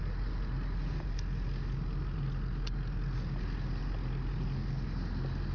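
Fishing boat's engine running steadily with a deep, even rumble; two faint ticks sound over it a little way in.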